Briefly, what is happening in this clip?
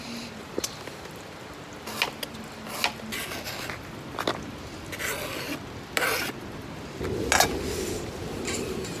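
Kitchen knife chopping peeled garlic cloves on a plastic cutting board.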